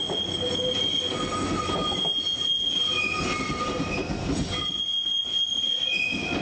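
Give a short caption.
Seven Stars in Kyushu passenger coaches rolling past over the rails with a steady rumble, their wheels squealing in shifting high tones.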